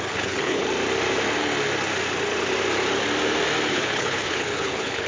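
Honda Grazia 125 scooter's single-cylinder engine running steadily after starting on the self-starter. The self-start fault is cured by cleaning the flywheel magneto and setting the pickup coil slightly closer to the magnet.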